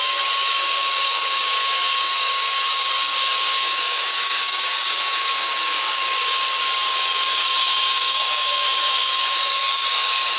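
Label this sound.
heat gun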